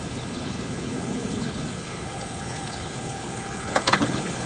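Steady outdoor background noise, with a short cluster of sharp knocks about four seconds in.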